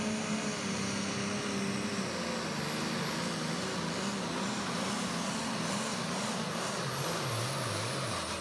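New Holland-bodied diesel pulling tractor running flat out under load as it drags a weight-transfer sled. Its engine note wavers up and down as the tractor bounces with its front end in the air, then falls away near the end as the pull finishes.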